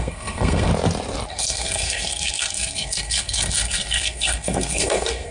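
Water poured from a bottle into a pan of corned beef and cabbage on the stove: faint trickling and splashing, thickening about one and a half seconds in.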